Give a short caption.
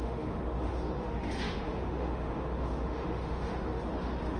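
Glass-bottom tour boat's engine running with a steady low drone, heard from inside the hull.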